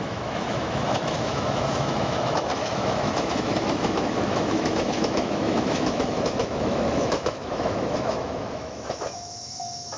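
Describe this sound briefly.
Japanese level-crossing warning bell ringing steadily.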